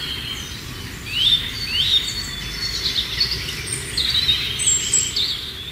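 Several songbirds singing and chirping, with many short quick rising notes, over faint low background noise. The sound fades out at the end.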